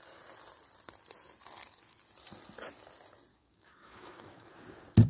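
Meat sizzling and fat crackling in a wire grill basket over hot charcoal, a faint hiss with scattered small pops. About five seconds in comes a single sharp knock.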